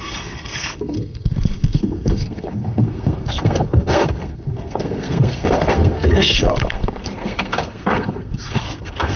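Irregular knocks, clatter and rustling from someone moving about in an aluminium fishing boat and handling a fishing rod.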